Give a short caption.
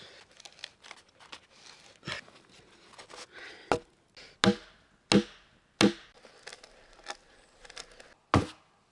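A series of sharp wooden knocks and chops as fresh logs and stakes are worked with hand tools, the strikes coming singly and in quick runs.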